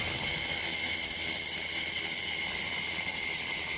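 Handheld fiber laser welding torch welding 4 mm galvanized steel sheet, a steady hiss of the weld throwing sparks, with a high steady whine running through it.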